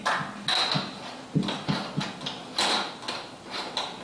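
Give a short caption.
Kitchen clatter of dishes and utensils being handled at a counter: an irregular run of short clinks and light knocks, some with a brief ring.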